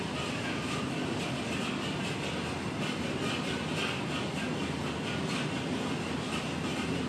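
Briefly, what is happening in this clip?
Gas wok burner fed from an LPG cylinder running at a high flame under a steel wok, a steady rushing roar of burning gas.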